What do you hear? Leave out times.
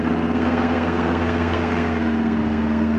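Paramotor's Polini Thor 202 single-cylinder two-stroke engine and propeller running steadily in flight, the engine note dipping in pitch a few times as the throttle eases and picks up again.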